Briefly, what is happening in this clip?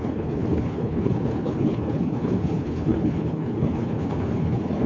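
ZiU-682G trolleybus heard from inside the passenger cabin as it pulls away.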